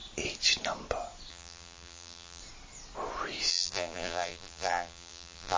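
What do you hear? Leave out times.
A man whispering close to the microphone in short, slow phrases with pauses between them, the s-sounds sharp and hissy.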